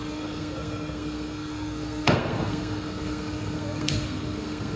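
A glass whisky bottle set down on a table with a knock about two seconds in, then a short sharp click near the end as its screw cap is twisted. A steady mechanical hum with one held low tone runs underneath.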